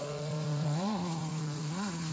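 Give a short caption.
Autocross car's engine running hard on a dirt track, holding a steady high note.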